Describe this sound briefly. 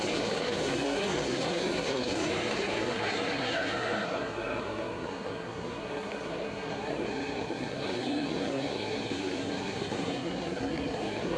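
Motorbike riding along a winding road, heard from an action camera on the bike.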